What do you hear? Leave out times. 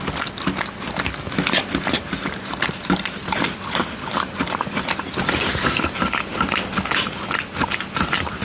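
A dog licking and lapping thick viili (Finnish fermented milk) out of a plastic tub: a rapid, continuous run of wet licks and tongue clicks.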